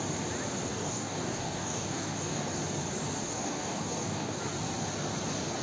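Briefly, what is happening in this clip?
Steady, even rushing roar of the snow play area's background noise, with faint distant voices.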